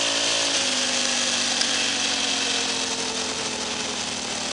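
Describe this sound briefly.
Polaris Sportsman 500 ATV's single-cylinder engine running under way through a GSE aftermarket performance muffler.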